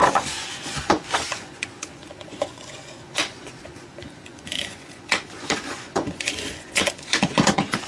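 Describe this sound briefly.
Fast Fuse adhesive applicator run along the edges of paper flaps, with light scratching on the paper and scattered sharp clicks.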